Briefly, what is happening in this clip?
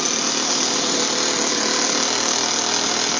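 Toyan FS-S100 single-cylinder four-stroke overhead-cam nitro model engine idling steadily.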